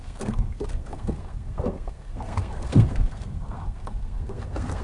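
Wind buffeting the microphone aboard a small boat on the water, with irregular low knocks, the loudest about three seconds in.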